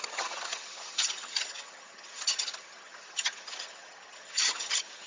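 Scattered sharp clinks and crunches as a steel grill stand is set over a wood campfire on gravel, with boots shifting on the stones; the loudest clink comes near the end.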